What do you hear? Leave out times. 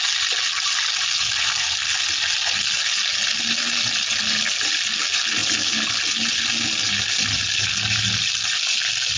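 Bluefish pieces frying in about half an inch of hot oil in a pot, a steady sizzle, with the fish still cooking on its first side before the flip.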